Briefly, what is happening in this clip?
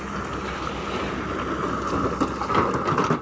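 Caterpillar hydraulic excavator's diesel engine running steadily under load, with stones clattering and scraping against its steel bucket again and again as it digs through and sorts rock.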